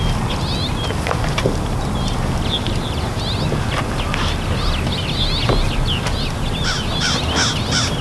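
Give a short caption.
Wild birds chirping in quick, repeated calls.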